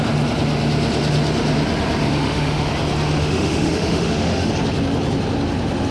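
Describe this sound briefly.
NSWGR 42 class diesel locomotive 42103, its EMD V16 two-stroke engine running as it moves slowly past.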